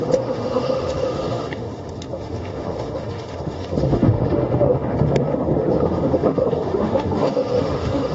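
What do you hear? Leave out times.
Scuba diver breathing through a regulator underwater. Each breath is a short hiss on the inhale.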